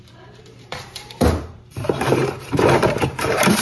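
A cardboard filament spool being lifted out of a Bambu Lab AMS: a few small clicks, a sharp knock about one and a half seconds in, then rubbing and clattering as the spool comes off its rollers.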